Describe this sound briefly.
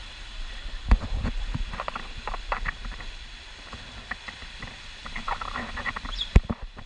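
A rider on an inner tube sliding down an enclosed water slide flume: rushing water and spray make a steady hiss, broken by knocks and bumps as the tube hits the slide walls.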